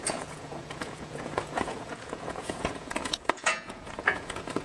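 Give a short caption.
Footsteps and camera-handling noise: irregular crunches and creaks with a few sharper squeaks.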